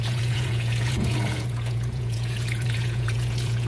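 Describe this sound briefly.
Tap water running over tomatoes in a bowl in a sink as they are rinsed by hand, over a steady low hum.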